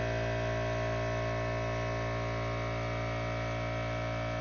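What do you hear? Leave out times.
Pest-control compressor sprayer unit running with a steady mechanical hum.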